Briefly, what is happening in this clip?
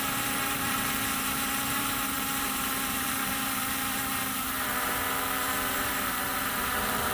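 Hubsan X4 H501S quadcopter's brushless motors and propellers whining in flight.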